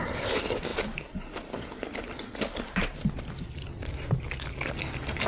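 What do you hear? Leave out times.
Close-miked chewing and biting of a burger and chili cheese fries, with irregular smacks and clicks from the mouth.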